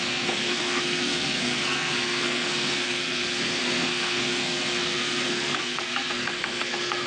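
A machine running steadily, a constant hum with a hiss over it. About five and a half seconds in, a fast, even run of light ticks joins it, roughly five a second.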